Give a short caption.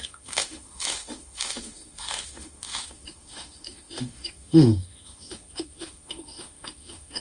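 Close-up eating sounds: crisp bites and crunchy chewing of raw vegetables (cucumber and green pepper) eaten by hand.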